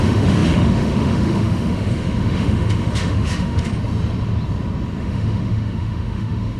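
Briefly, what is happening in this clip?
Tail end of a freight train rolling past and away: steel wheels rumbling on the rails.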